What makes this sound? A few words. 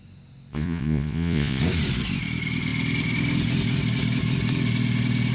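motorcycle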